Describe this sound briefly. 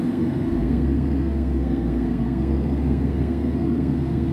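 Mini excavator's diesel engine running steadily under hydraulic work, heard from the operator's cab.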